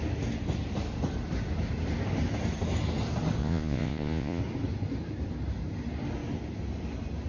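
Intermodal freight train cars rolling past: a steady rumble of steel wheels on the rails, with clickety-clack as the wheels pass over the rail joints.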